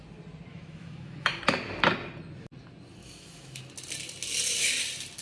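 Dry split lentils (dal) poured from a glass jar into a metal pot, a rushing rattle lasting about a second, preceded by a few sharp clinks of the glass jar being handled and followed by a single knock near the end.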